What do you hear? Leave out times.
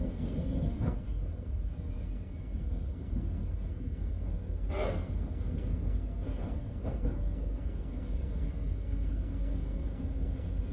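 Vande Bharat Express electric train set running at speed, heard from on board.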